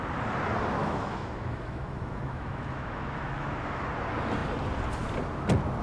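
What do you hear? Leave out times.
Street traffic.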